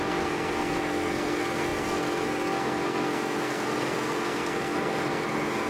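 Tractor engine running steadily under load, driving a Kuhn GA 6501 twin rotary rake through its PTO shaft while it rakes heavy, high-moisture hay. The sound is an even machine drone that does not change pace.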